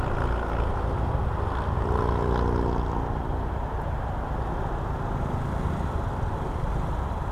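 Riding noise from a 2015 Honda PCX150 scooter under way: a steady low drone of the single-cylinder engine and road, mixed with wind noise on the microphone, easing off a little over the first few seconds.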